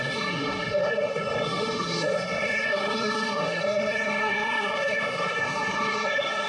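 Two-tone emergency-vehicle siren, stepping steadily back and forth between a higher and a lower note.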